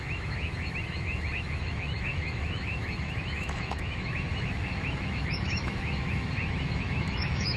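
Boeing 747-300's four Rolls-Royce turbofans at takeoff power, a deep rumble that slowly grows louder as the jet rolls toward the listener. Over it runs a steady high chirping, about five short rising chirps a second.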